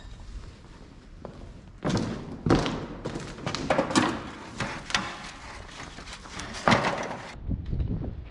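Irregular knocks and thuds, a quick run of them from about one and a half seconds in to just before the end.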